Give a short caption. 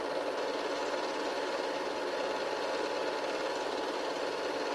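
Film projector running steadily, its motor and mechanism giving an even, unchanging whir with a few fixed tones.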